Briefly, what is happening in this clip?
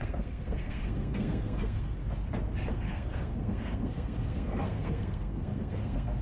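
White Pass & Yukon Route narrow-gauge passenger train running, heard from the open end platform of a coach: a steady rumble of wheels on rail with repeated clicking over the rail joints.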